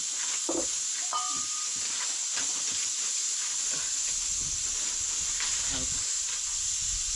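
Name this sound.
cooking food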